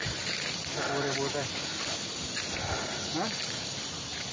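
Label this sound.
footsteps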